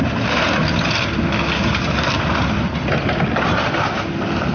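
Excavator engine running under load while its bucket tears through a shingled wooden roof, with wood and roofing cracking and crunching. A sharper crack comes a little before the end.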